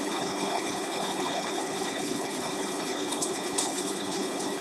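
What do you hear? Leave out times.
Steady hum of a machine motor running at constant speed in a blacksmith's workshop, with a few light clicks and taps now and then.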